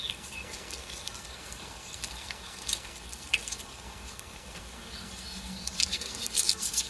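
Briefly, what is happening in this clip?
Outdoor ambience with flies buzzing and short high chirps, while a knife scrapes and cuts at a plucked duck carcass.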